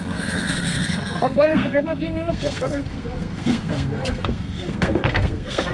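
Indistinct voices calling out over wind and water noise, with a run of quick clicks in the second half as a spinning reel is wound in against a hooked fish.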